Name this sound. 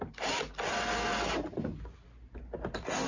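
electric screwdriver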